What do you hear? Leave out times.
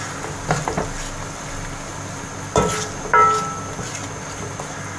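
A spatula stirring chicken and tomato paste frying in a pan, with a steady sizzle underneath. Several sharp knocks of the spatula against the pan.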